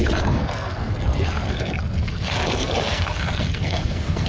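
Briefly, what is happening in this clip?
Water sloshing and splashing as sockeye salmon are picked by hand out of a setnet gillnet, with a few sharper splashes, over a steady low rumble.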